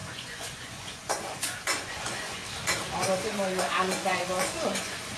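Spatula stirring and scraping food in a hot wok, with a steady sizzle of frying and a few sharp knocks of the spatula against the pan between about one and three seconds in. A pitched, voice-like sound runs faintly in the background in the second half.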